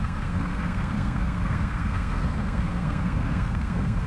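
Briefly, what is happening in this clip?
Steady low rumble and hiss of a bicycle ride on a wet gravel trail: wind buffeting the microphone and tyres rolling over the damp crushed stone, with no change throughout.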